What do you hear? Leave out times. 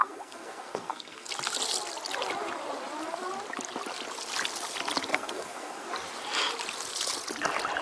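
Oars of an inflatable boat dipping and pulling through shallow reedy water.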